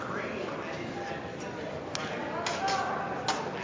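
Background chatter of voices in a large hall, with a few sharp clicks in the second half.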